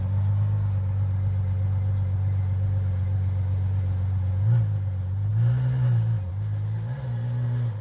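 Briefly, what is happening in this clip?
A car drives past.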